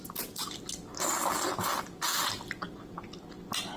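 Close-miked eating of boiled crawfish: wet chewing and sucking with lip smacks, broken by sharp clicks of shells being cracked and peeled, and one louder crack near the end.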